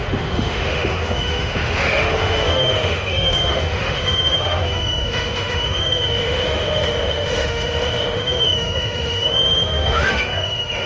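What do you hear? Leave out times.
Coal train of steel hopper cars rolling slowly past, its steel wheels on the rails giving a high, wavering squeal over a low rolling rumble, with a few sharp clanks from the cars.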